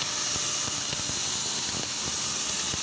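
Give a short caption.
A steady, loud hiss, strongest high up.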